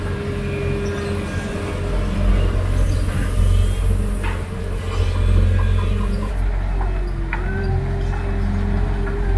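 Diesel engine of a Sumitomo SH210 amphibious excavator running steadily at close range, a deep hum with a steady higher whine that dips briefly and comes back near the end.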